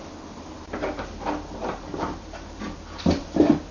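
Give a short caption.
Light knocks and clicks from hands handling a wooden crosscut jig with aluminium guide rails.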